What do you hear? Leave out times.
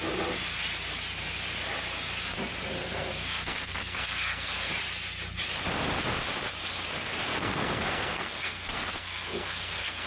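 Compressed air hissing from a blow gun on an air hose, blowing rust flakes and dirt off a rusted-out truck cab floor.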